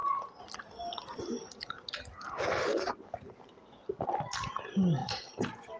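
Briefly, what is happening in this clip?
Close-miked chewing of crisp fried papad.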